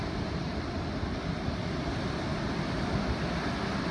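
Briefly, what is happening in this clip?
Surf breaking and washing through shallow water, with wind buffeting the microphone in a steady low rumble.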